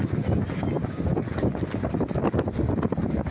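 Wind buffeting the microphone: a loud, uneven rumble that rises and falls.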